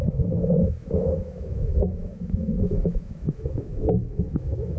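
Muffled underwater audio from a GoPro in its waterproof housing, moving down a stone-lined well on a rope: a steady low rumble with irregular knocks and clicks.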